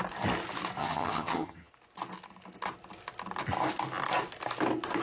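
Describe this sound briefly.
Snap-off utility knife blade cutting through a hard plastic clamshell package.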